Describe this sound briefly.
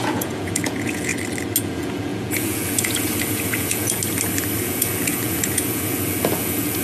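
Steady hiss and hum of vacuum suction drawing through a Büchner funnel during vacuum filtration, with sharp clinks of glassware throughout.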